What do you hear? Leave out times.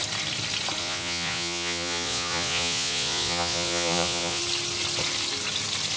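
Raw chicken pieces sizzling in hot oil in a metal karahi on high heat, the steady hiss of searing meant to keep the chicken from releasing its water. A spatula stirs and turns the pieces, with occasional clicks and scrapes against the pan.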